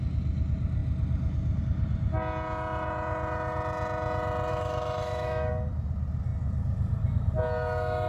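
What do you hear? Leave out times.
BNSF diesel freight locomotives rumbling past while the lead unit blows its multi-tone air horn in the grade-crossing signal: long, long, short, long. After the horn the rumble of the train rolling by slowly fades.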